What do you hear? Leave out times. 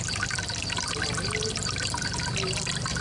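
Water trickling and dripping steadily as a small creek runs into a muddy pool, many small splashes and drips, with a steady low hum underneath.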